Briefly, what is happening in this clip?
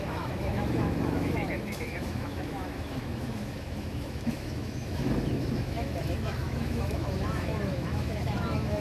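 Canal tour boat's engine running steadily, with indistinct voices of people aboard over it.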